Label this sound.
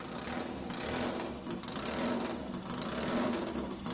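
motorcycle engine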